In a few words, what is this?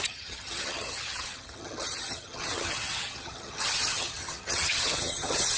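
rustling brush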